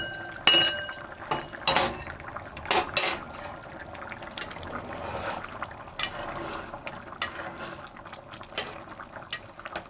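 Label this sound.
cooking pot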